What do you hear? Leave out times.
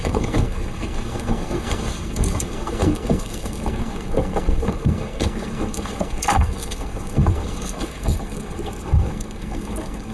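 Wind buffeting the microphone and water slapping against the hull of a bass boat, with scattered small knocks and a steady low hum.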